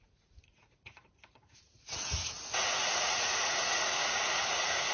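Air hissing out of a tire through a Staun automatic tire deflator screwed onto the valve stem, letting the tire down toward its preset pressure (39 psi for the front). A few faint clicks as the deflator is threaded on, then the hiss starts about two seconds in, gets louder a moment later and holds steady.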